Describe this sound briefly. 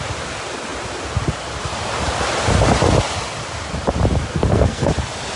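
Rough Gulf surf breaking and washing up the beach.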